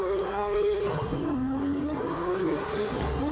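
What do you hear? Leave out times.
Porsche 991.1 GT3 RS flat-six with a full Sharkwerks exhaust over stock headers and cats, accelerating hard. The pitch climbs and drops sharply at each quick upshift, several times over.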